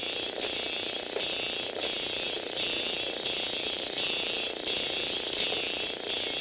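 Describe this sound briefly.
Small FA-130 electric motor and Tamiya crank-axle gearbox whirring with a steady high whine as they drive a Lego Technic walking robot.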